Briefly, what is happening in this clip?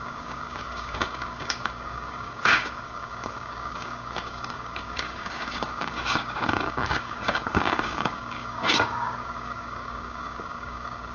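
Plastic Blu-ray case being handled and opened: a few light clicks.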